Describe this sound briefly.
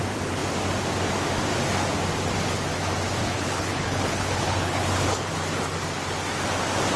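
Ocean surf breaking and washing over rocks along the shore, a steady loud rushing.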